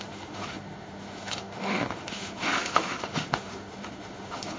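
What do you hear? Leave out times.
Scattered rustling, scraping and a few sharp knocks as a fabric backpack and other things are handled, over a faint steady hum.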